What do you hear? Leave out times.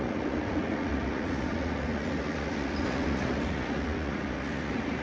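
Soviet-built 81-717/714 'Nomernoy' metro train's traction motors whining.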